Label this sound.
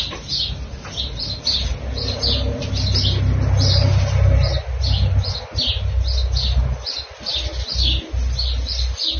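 bird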